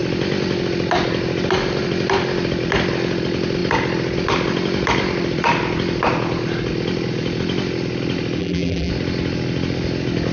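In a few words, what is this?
chainsaw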